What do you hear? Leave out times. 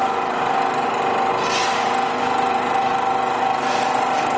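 Hydraulic metal scrap baling press's power unit running steadily, a constant hum with a steady whine.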